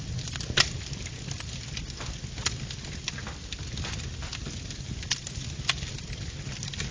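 Fire crackling over a low steady rumble, with several sharp pops; the loudest comes about half a second in.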